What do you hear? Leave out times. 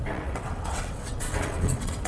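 Slotted stainless steel spatula clinking and scraping against a steel steamer tray and bowl while steamed rice dumplings are lifted out. There are several sharp metal taps.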